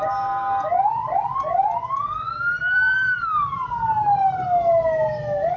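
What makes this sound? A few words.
siren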